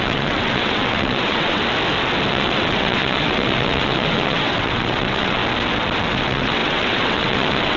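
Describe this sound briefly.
Loud, steady rush of airflow over the onboard camera's microphone on a ParkZone T-28 Trojan RC plane in flight, with a faint low hum coming and going underneath.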